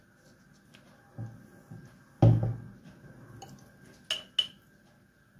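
Kitchen handling sounds: a few soft taps, then a dull knock about halfway through, followed by two quick clinks of a metal spoon against a glass jam jar.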